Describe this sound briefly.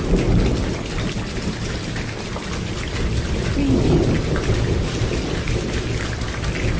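Heavy rain falling steadily, with rolls of low thunder rumbling over it.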